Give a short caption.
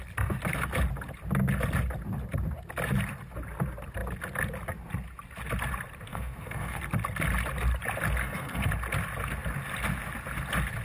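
Water splashing and rushing along the hull of a Sunfish sailing dinghy under way, in uneven surges, with wind buffeting the microphone in low gusts.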